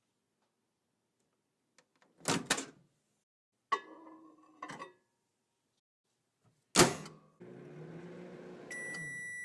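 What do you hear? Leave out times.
Microwave oven: two short keypad beeps.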